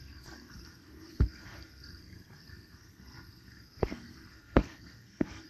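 Insects chirping steadily in the background, a high pulsing sound. Four sharp knocks cut through it, one about one and a half seconds in and three in the last two seconds, louder than the chirping.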